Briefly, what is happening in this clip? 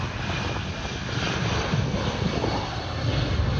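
Boeing 757 jet airliner's engines at takeoff power as it lifts off and climbs out, a steady jet noise that grows gradually louder.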